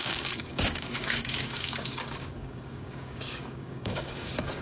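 Thin clear plastic accessory bag crinkling as it is handled, busiest in the first second, followed by a few light clicks and rustles that thin out into quiet.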